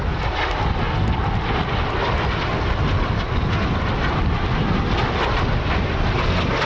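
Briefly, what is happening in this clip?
Jet engines of Canadair CT-114 Tutor aircraft running: a loud, steady rushing noise of turbojets in flight.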